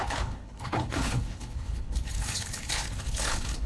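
Wrapper of a 2023 Topps Stadium Club baseball card pack crinkling and being torn open by hand, in a handful of short crackling rips.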